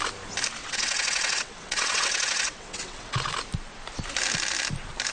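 Camera shutters firing in rapid bursts, several short rattling runs of clicks in a row. A few dull low thuds come in the second half.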